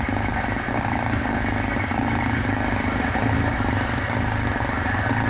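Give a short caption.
Kitten purring steadily while being stroked.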